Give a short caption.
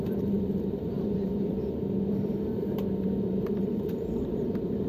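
Steady low rumble and hum of an Airbus A320-family airliner's jet engines at taxi power, heard from inside the passenger cabin as the plane taxis toward takeoff.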